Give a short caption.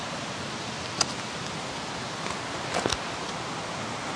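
River rapids rushing steadily over rocks.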